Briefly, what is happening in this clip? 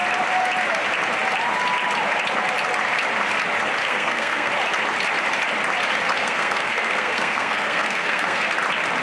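Large audience applauding steadily and at full strength.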